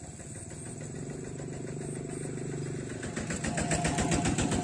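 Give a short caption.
A small motor engine running with a fast, even putter.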